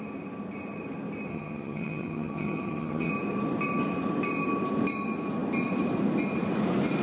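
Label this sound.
freight train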